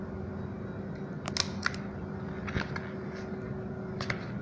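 A plastic opening pick prying around the edge of an Acer 8-inch tablet whose case is held only by clips: a few sharp clicks as the plastic clips let go, over a steady low hum.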